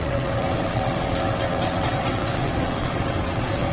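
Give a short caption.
Food sizzling on a hot flat-top teppanyaki griddle over a steady low rumble.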